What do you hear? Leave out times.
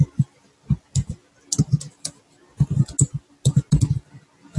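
Typing on a computer keyboard: keystroke clicks in short, irregular runs with brief pauses between them.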